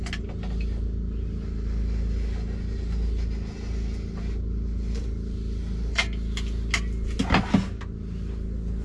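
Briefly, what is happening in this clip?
A steady low mechanical hum.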